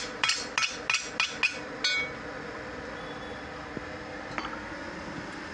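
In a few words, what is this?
hammer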